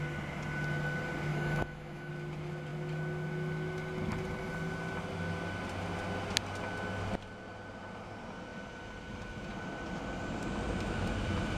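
Boeing 737-700's CFM56 jet engines running steadily, heard from inside the cabin while the airliner is on the ground: a steady whine over a low hum, with abrupt steps in loudness and a single sharp click about six and a half seconds in.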